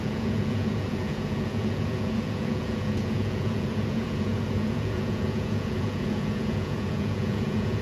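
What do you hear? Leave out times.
Steady machine hum with a low drone, typical of a kitchen appliance such as a range-hood fan or microwave running.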